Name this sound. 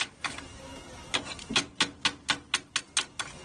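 griddle scraper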